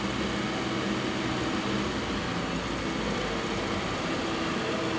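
Electric treadmill running steadily at a raised speed: an even motor hum made of several steady tones, with the belt running underneath.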